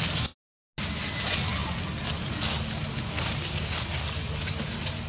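Outdoor forest ambience: a steady low hum under a high hiss that swells and fades, cut to dead silence for about half a second near the start.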